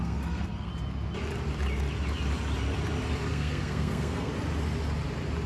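Street traffic noise: a steady low engine rumble from motor vehicles, with faint background street bustle.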